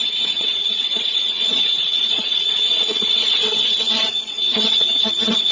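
Semi-automatic KN95 mask body making machine running, with a steady high-pitched whine from its ultrasonic welding unit. From about four and a half seconds in, a low knocking repeats about three times a second.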